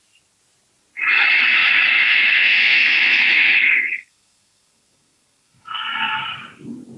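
Ujjayi (victorious) breathing: a long, audible hissing breath drawn through a narrowed throat, lasting about three seconds from about half a second in, then a shorter, softer breath near the end.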